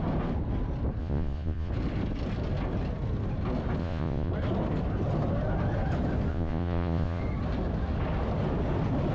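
Mine-train roller coaster running along its track: a loud, steady rumble of the train's wheels on the rails with rushing wind on the ride camera, and faint rising and falling squeals or voices a few times over it.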